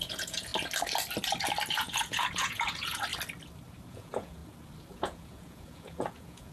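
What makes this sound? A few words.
pouring drink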